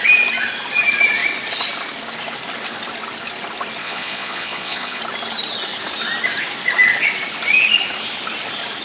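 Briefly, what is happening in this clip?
Water trickling steadily.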